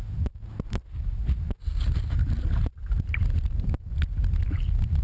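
Muffled low rumble of river current heard through an underwater camera, broken by about ten sharp clicks and knocks at irregular intervals.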